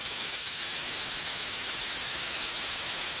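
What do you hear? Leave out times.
Compressed air hissing in loud on-off bursts from a hand-held blow gun feeding a Stuart Models James Coombes table steam engine.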